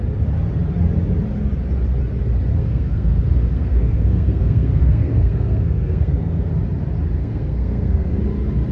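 Steady low rumble of background noise with no distinct events, swelling slightly around the middle.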